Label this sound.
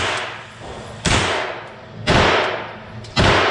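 rifle gunshot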